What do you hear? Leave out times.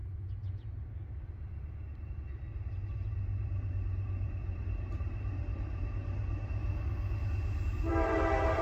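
Approaching Norfolk Southern diesel freight locomotive: a low engine rumble growing steadily louder.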